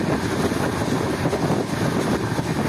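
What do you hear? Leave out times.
Steady, loud rush of an Indian Railways express running at speed, heard from inside a coach through a barred window: wheels on the rails and wind, with another express's LHB coaches passing close alongside on the next track.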